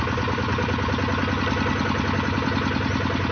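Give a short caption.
Kubota two-wheel walking tractor's single-cylinder diesel engine running steadily as it pulls a wooden trailer, getting louder as it approaches.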